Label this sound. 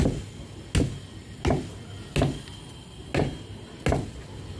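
chopping knife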